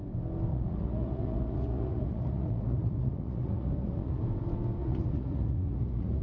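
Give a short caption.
BMW F30 330i's turbocharged four-cylinder engine, heard from inside the cabin while being driven hard uphill. Its note rises and falls again and again as it accelerates and changes gear, over steady road rumble.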